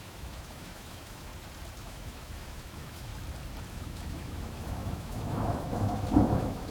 Soundscapes > Nature
Thunderstorm, Provence, France. 3
Recording of a thunderstorm in rural Provence, France in april 2025. The is third of three perspectives. In this one there is medium focus on raindrops. Recorded on 29th April 2025. Recorded using Sennheiser MKH 8040s in ORTF arrangement.